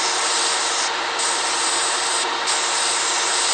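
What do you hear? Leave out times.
Airbrush spraying paint in short bursts: a steady hiss cut by brief gaps each time the trigger is let off, over a faint steady hum.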